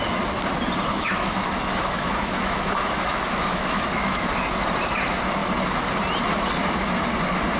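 GWR 4-6-0 steam locomotives 6024 King Edward I and 5029 Nunney Castle double-heading a train, working hard as they approach, the steady rumble growing slowly louder. Birds sing over it.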